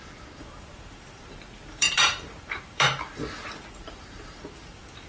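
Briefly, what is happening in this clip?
Metal knife and fork clinking and scraping against a plate while cutting meat.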